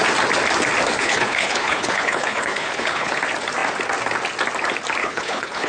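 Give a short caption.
Audience applauding.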